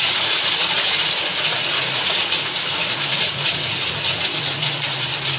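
Minced chicken balls deep-frying in hot refined oil in a kadai, a steady crackling sizzle. Near the end another ball goes into the oil and the sizzle grows louder.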